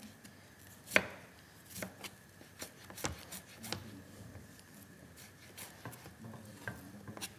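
Kitchen utensils knocking on a cutting board and a pan: about ten light, uneven knocks with quiet scraping between them, the loudest about a second in and another near the end.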